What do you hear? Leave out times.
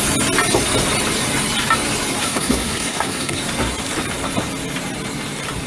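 Narrow-gauge steam train passing close.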